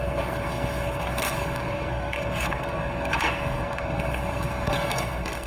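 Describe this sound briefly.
Plastic tube fittings of a Blue Evolution S+ steam vacuum cleaner being handled.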